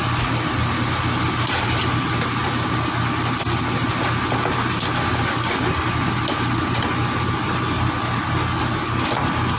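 A pan of pancit noodles on the stove giving a steady hiss, with irregular sharp clicks and ticks as shrimp are laid on top; the loudest click comes about nine seconds in.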